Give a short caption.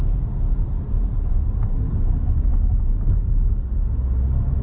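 Car being driven on a city road: a steady, loud low rumble of engine and tyre noise with a few faint clicks.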